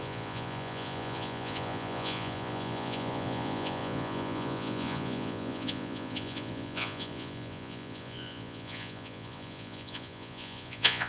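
Thick mung bean stew (monggo) simmering in a pan: a steady soft hiss with scattered small bubbling pops. There is one sharp click near the end.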